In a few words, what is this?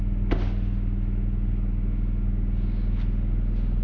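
metal tools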